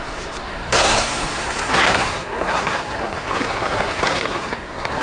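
Large plastic groundsheet tarp rustling and crinkling as it is lifted, dragged across the grass and folded, in loud irregular bursts starting about a second in, loudest around two seconds in.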